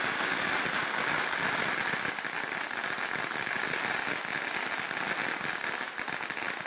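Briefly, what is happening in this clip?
Fireworks lance-work sign burning with a steady fizzing hiss and crackling.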